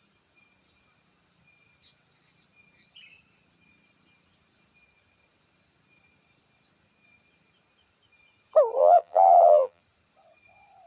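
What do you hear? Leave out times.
Spotted dove cooing.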